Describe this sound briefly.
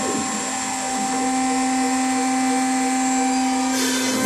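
A CNC router's spindle runs with a steady high whine as its bit cuts a circular pocket into a wood block. Under it, the stepper motors whine in rising and falling glides as the gantry traces the curve.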